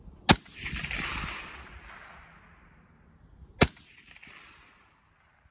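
Two rifle shots from a suppressed AR-style rifle chambered in 300 Blackout, about three seconds apart, each followed by an echo that fades out over a second or two.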